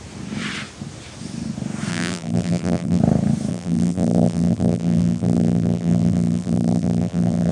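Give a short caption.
Domestic cat purring steadily and softly, close up, while being stroked by hand, with a few faint rustles of the hand on fur.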